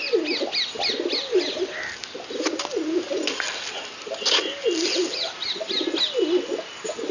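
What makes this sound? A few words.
pigeon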